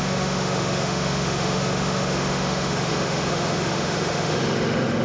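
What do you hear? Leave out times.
Kawasaki V-twin engine of a Husqvarna zero-turn mower running steadily.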